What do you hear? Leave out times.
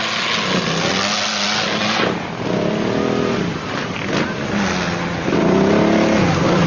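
ATV engines revving unevenly while the quads churn through deep mud, their pitch rising and falling.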